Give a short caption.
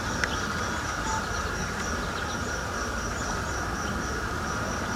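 Steady insect chorus, cricket-like: a high, rapidly pulsing trill over a continuous lower buzz, with a few faint bird chirps and sharp ticks scattered through.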